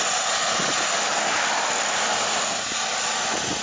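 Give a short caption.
Fendt 936 Vario tractor engine running steadily under heavy load, pulling a deep plough through the soil.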